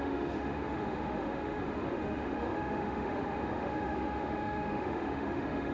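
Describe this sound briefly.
Airbus A320's CFM56-5B turbofan engine heard from inside the cabin during the climb: a steady roar carrying the engine's buzzsaw, a cluster of steady droning tones from the fan at high thrust.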